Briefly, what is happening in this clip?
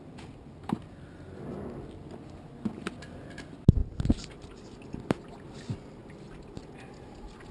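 Scattered knocks and clicks of a wooden cider-press frame and boards being handled and set down, with soft handling noise from mesh press cloths folded over crushed apple pulp.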